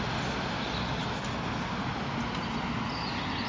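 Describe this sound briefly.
Steady background hum of distant road traffic.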